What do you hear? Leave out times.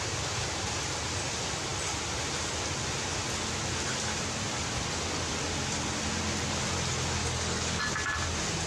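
Heavy rain falling steadily, an even hiss.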